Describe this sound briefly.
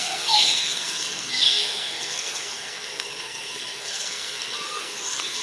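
Birds calling: short, high, falling calls that come about half a dozen times at irregular intervals, over faint steady outdoor background noise.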